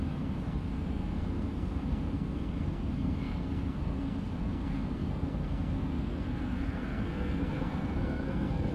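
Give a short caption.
Cabin noise inside a driverless Kelana Jaya Line LRT train.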